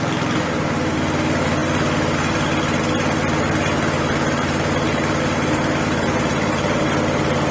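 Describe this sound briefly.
Trimtech push mower's 140cc TORX XT140A single-cylinder four-stroke engine pull-started cold on full choke.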